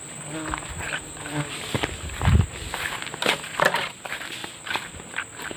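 Insects droning with one steady high-pitched tone, over footsteps crackling on dry leaf litter. A low thump about two and a half seconds in is the loudest sound.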